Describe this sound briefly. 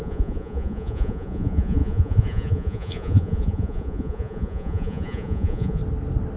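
Wind rumbling unevenly on the microphone aboard a small boat, over a steady hum, with scattered light clicks and taps.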